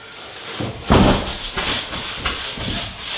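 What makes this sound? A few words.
paint roller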